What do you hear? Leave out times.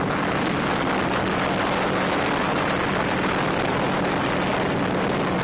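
Motorcycle engine running at a steady cruising speed, its low steady hum under heavy wind noise on the microphone.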